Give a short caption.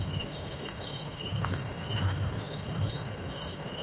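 Insects trilling: a steady high-pitched trill, with shorter chirps repeating at a lower pitch.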